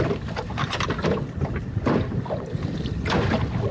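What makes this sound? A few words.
waves on hull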